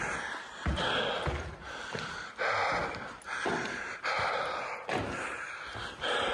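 A man breathing hard into the microphone, a heavy breath about once a second: winded after a climb.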